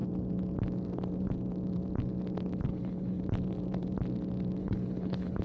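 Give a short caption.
Playback noise of a Dictabelt telephone recording.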